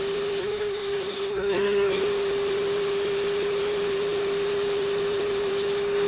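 Mini lathe motor running with a steady whine while 80-grit sandpaper is held against a spinning cork grip, giving a steady hiss of sanding. The hiss gets a little louder about one and a half seconds in.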